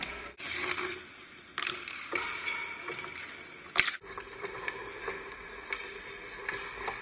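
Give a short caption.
Hockey skates scraping and carving across rink ice, with a few sharp cracks of a stick shooting the puck.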